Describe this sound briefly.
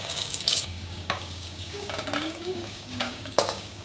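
Dried red chillies roasting in a little oil in an aluminium kadai, sizzling and crackling while a steel spoon stirs and scrapes them against the pan.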